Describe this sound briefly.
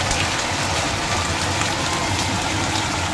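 Chilies, shallots, garlic and tomatoes sizzling after being tipped into hot frying oil. The loud sizzle starts suddenly and carries on steadily, easing a little, with a low steady hum underneath.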